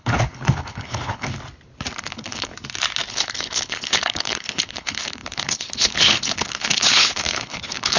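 Foil wrapper of a Pacific Hockey trading-card pack crinkling and tearing as it is handled and ripped open. A dense crackle starts about two seconds in and is loudest near the end.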